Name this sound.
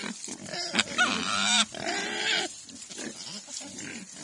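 pig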